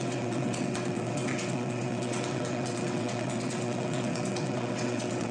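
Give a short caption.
Mabell bakery mixer's electric motor running at a steady hum, its beater turning eggs, sugar and yeast in the bowl to dissolve the yeast, with scattered light clicks.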